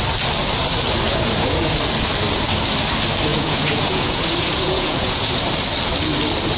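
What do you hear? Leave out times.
Heavy rain falling steadily on a wet paved road, an even hiss with a few sharper drop ticks.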